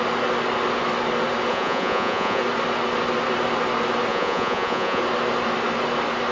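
Steady machine hum and hiss with a few constant low tones, unchanging throughout.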